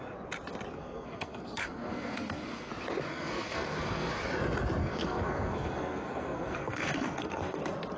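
Skateboard rolling on concrete, the wheels making a steady rolling noise that swells in the middle. Sharp clacks of the board striking the ground are scattered through, with several in quick succession a little before the end.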